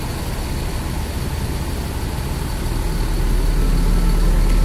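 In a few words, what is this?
bus engine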